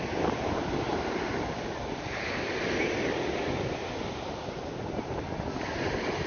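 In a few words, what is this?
ocean waves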